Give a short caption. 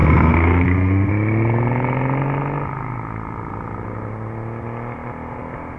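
Motor vehicles passing close by one after another, engines accelerating away.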